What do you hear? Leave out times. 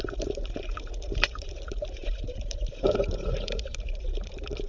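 Bubbling, sloshing water with many small pops, like underwater ambience.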